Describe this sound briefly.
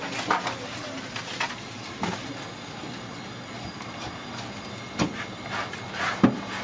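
Cleaver chopping roast meat on a thick round wooden chopping block.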